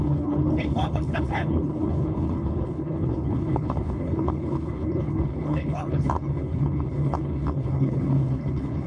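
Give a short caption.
Wind buffeting the microphone and bicycle tyres rolling over a packed-gravel road while riding, a steady low rumble.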